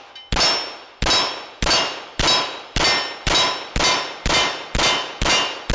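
A stainless CZ-75B 9mm pistol firing thirteen rounds in quick succession, each shot followed by the ring of a struck steel target. The pace quickens from a little under a second between shots to about two shots a second.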